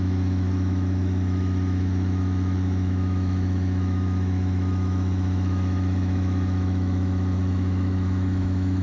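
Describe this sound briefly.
Diesel engine of a tracked asphalt paver running at a steady speed while the paver is loaded onto a lowboy trailer.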